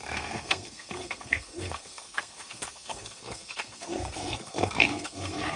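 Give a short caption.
Farmed wild boar grunting and calling without a break.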